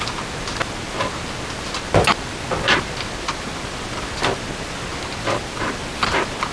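Scattered light clicks and taps from hair-styling tools being handled, a curling iron and a hairbrush; the loudest come a little over one and a half seconds in and again about two and a half seconds in.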